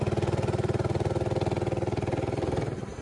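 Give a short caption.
Minibike's modified Predator 224cc single-cylinder four-stroke engine with a 265 cam, running hard under load.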